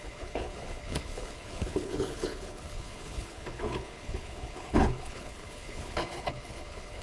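Pegs being pushed by hand into holes in the top edges of a shelf unit's divider panels: a handful of small separate knocks and clicks, the loudest about four and a half seconds in.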